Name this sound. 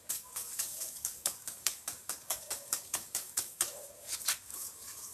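soil and roots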